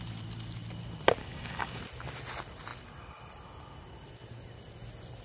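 Steady high-pitched trilling of night insects such as crickets, with a low hum dying away in the first second. A sharp click about a second in is the loudest sound, followed by a few softer clicks and rustles of grass stalks being handled.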